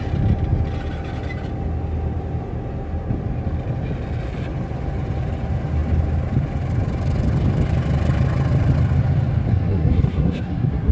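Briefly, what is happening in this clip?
Transnet Class 35-800 EMD diesel locomotives running in multiple, their engines giving a steady low drone, with empty flat wagons rolling past.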